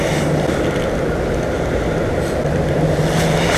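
Distant motorboat's outboard engine running as a steady low hum, over wind rumbling on the microphone, with a single dull thump near the end.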